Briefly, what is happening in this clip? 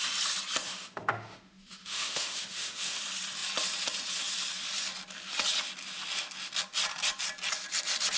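Sandpaper rubbed rapidly back and forth over a Honda Gold Wing GL1500's front brake disc, scuffing the disc surface to remove any glazing.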